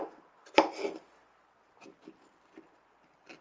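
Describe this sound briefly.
Small kitchen knife cutting peeled raw potatoes on a plastic cutting board.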